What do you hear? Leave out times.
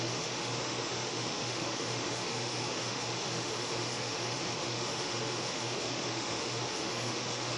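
Steady whoosh of a fume extraction blower pulling smoke away while a 60 W CO2 laser engraver burns into wood, with a steady low hum underneath.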